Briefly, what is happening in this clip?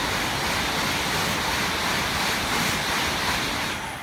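Hokuriku Shinkansen E7/W7-series bullet train passing at speed.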